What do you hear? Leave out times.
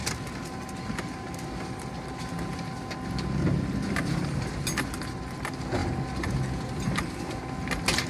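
Isuzu VehiCross crawling along a rocky creek bed, heard from inside the cabin: a steady low engine and drivetrain rumble with frequent sharp knocks, cracks and scrapes as brush and stones strike the body.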